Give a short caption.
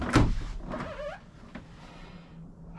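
Knocks of a plastic RV toilet's seat and lid as a man lowers himself onto it.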